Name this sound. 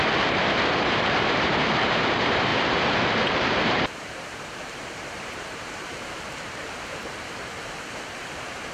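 stream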